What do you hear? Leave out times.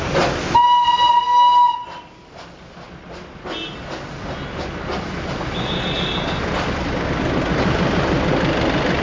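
Darjeeling Himalayan Railway B-class steam locomotive.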